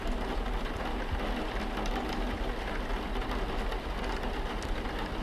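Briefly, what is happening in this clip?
Steady rain on a window pane, an even hiss of drops.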